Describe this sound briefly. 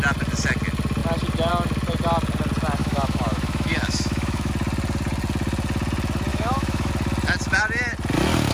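Dirt bike fitted with a snow-bike track kit, its engine idling steadily.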